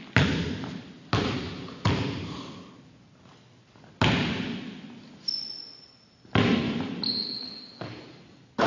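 A basketball bouncing on a hardwood gym floor: about eight separate thuds at uneven spacing, each ringing out in the long echo of a large hall, with two short high squeaks in the second half.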